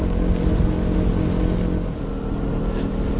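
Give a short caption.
KTM 125 Duke's single-cylinder four-stroke engine running at a steady, unchanging speed, with wind rumble on the microphone and road noise from the wet street.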